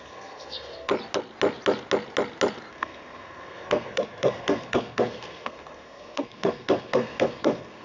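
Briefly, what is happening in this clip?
Claw hammer tapping the handle of a screwdriver held point-down on an ostrich egg, chipping a hole through the thick shell.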